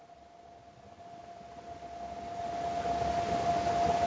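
Room tone: near silence at first, then a soft hiss with a faint steady hum that slowly grows louder over the last few seconds.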